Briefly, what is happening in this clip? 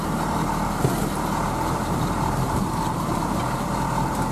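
UAZ flatbed truck's engine running under way, heard from inside the cab: a steady low drone whose pitch shifts a few times as it drives.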